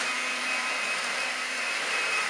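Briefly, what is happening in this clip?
Stick vacuum cleaner running steadily, its motor whine holding one pitch over a constant rush of air as it is pushed across a hardwood floor.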